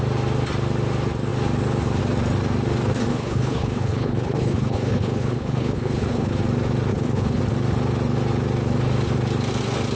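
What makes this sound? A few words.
lawn tractor engine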